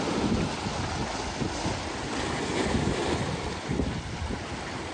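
Strong wind buffeting the microphone, over sea waves washing against the rocks.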